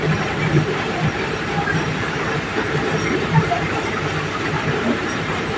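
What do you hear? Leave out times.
Diesel-powered mobile corn sheller running steadily as whole dried cobs are fed in and shelled, giving a dense, even machine noise over a low drone.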